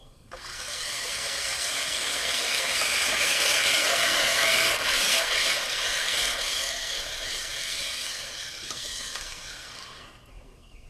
Soundscapes > Urban
Small, cheap, manual rotary mower making several passes on a small lawn. You hear the stereo sound of the mower going by several times. You can hear a bird chirping at the beginning, a car passing by at one point, then a neighbor's air conditioner starting up near the end. There's a bit of wind noise in the quieter sections. No EQ, Compression, or other processing was used. Please consider commenting and letting me know if you use this in a published work. I would like to hear it.